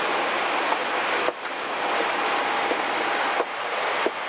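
Steady rushing air noise inside an aircraft cabin, with a faint steady tone and a few small clicks. The noise dips briefly about one and a half seconds in and again near the end.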